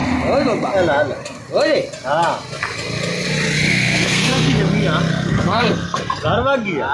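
Men talking, while a motor vehicle drives past on the dirt road. Its engine and tyre noise swell to a peak about four seconds in, then fade.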